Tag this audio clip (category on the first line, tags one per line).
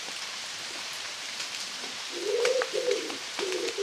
Soundscapes > Nature
bird
birds
field-recording
nature
pigeon
rain
weather
wood-pigeon
woodpigeon
Zoom-F3